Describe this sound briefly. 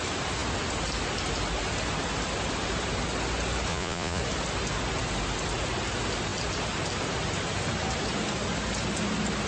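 Steady rain falling on dense tropical foliage: an even hiss with faint scattered drop ticks.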